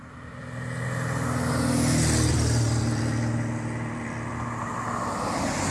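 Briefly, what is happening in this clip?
A line of cars driving past one after another, about five pass-bys, each engine and tyre noise swelling up and fading away. The loudest.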